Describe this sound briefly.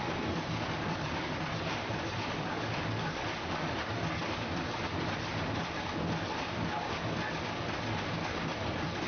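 Coin-operated top-loading washing machine running out of balance, banging and rattling in a fast, continuous clatter over a low motor hum as the cabinet shakes and walks across the floor.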